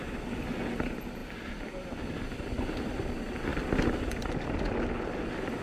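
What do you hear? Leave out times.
Downhill mountain bike ridden fast over rough trail, heard from the rider's GoPro: a steady rush of wind and tyre noise on dirt and rocks, with frequent rattles, clacks and knocks from the bike and chain. There are a few short lulls in between.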